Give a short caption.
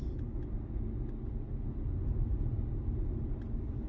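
Interior road noise of a Dacia car cruising at steady speed.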